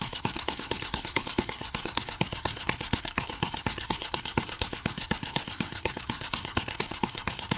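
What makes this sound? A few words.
model engine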